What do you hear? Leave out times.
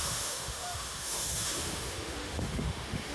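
Outdoor street background noise: a steady hiss over a low rumble.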